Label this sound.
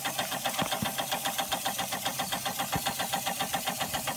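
toy steam engine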